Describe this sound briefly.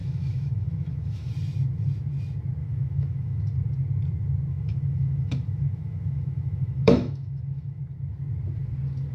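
A hand rubbing a cloth over a mannequin head, heard as irregular scratchy rustling over a steady low hum.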